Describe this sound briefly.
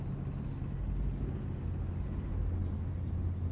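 A steady low engine drone with faint outdoor background noise.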